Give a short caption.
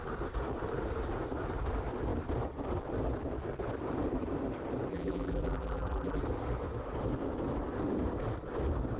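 Sled sliding fast over snow.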